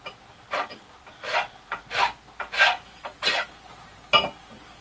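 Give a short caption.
A knife blade scraping the factory varnish off a store-bought wooden ax handle in rough strokes.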